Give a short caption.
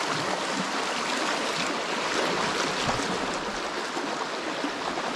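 Shallow river current running fast over a stony riffle: a steady rushing of water.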